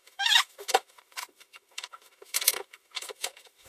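Light clicks and scrapes of stacked Baltic birch plywood riser blocks being handled and slid into place under the feet of a desktop laser engraver, in a few short scattered clusters.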